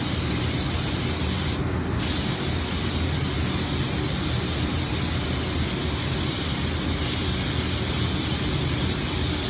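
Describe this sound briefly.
Compressed-air paint spray gun (a small gravity-feed gun) hissing as it sprays fluoro red base coat onto an LED spotlight housing.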